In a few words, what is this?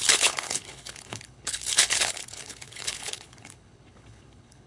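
foil wrapper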